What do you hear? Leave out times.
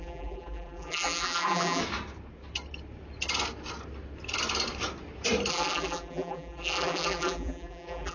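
Ratchet chain binder being cranked to tension a tie-down chain.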